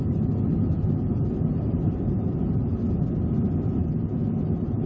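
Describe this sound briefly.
Jet airliner engines running steadily: an even low rumble with a faint constant whine above it.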